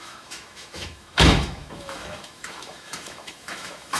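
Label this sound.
car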